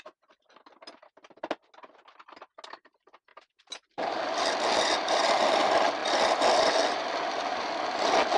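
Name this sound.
file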